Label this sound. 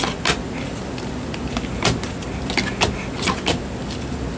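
trading cards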